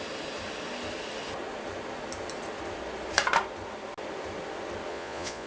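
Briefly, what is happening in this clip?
Steady fan whir with several sharp clicks of hard plastic parts being handled and pressed together.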